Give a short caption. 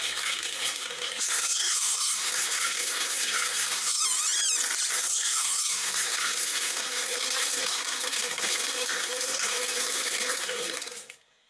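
Twin-shaft shredder's steel cutter discs crushing spiky rubber puffer balls.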